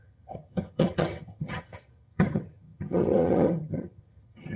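Several short knocks and clatters, then a rustling scrape lasting about a second and one more knock near the end: kitchen containers and utensils being handled.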